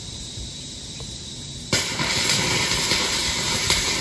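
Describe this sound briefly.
Stick-welding arc powered by three car batteries wired in series for 36 volts, crackling and hissing as the rod burns. It comes in separate runs.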